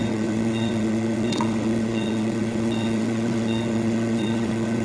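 Operating-room patient monitor beeping at a steady pulse rate, short high beeps about one every three-quarters of a second, over a steady hum of theatre equipment. A single faint click comes about one and a half seconds in.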